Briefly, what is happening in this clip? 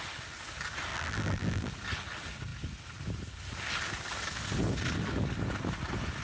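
Skis running and scraping over packed snow, a rushing hiss that swells and fades again and again, with low gusts of wind rumbling on the microphone.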